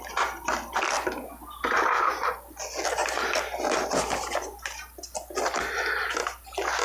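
Handling noise from taking apart a small magnet device: a plastic PET bottle rotor and its base board being lifted, set down and turned over on a table. Irregular light clicks, knocks and rustles.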